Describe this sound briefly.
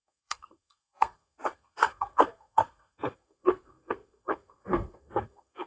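Close-miked chewing of a mouthful of bánh cuốn rice rolls with herbs.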